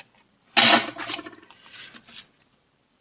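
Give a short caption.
Craft-table handling noise.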